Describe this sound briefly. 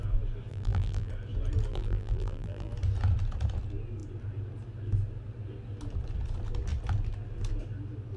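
Computer keyboard being typed on: irregular clusters of short key clicks, over a low steady hum.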